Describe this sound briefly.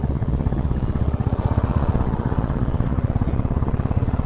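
Motorcycle engine running steadily under way, its rapid, even firing pulses heard close to the microphone.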